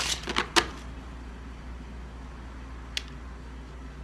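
A deck of playing cards being handled as a card is drawn: a brief rustle and a few soft clicks in the first second, then a low steady hum with a single small tick about three seconds in.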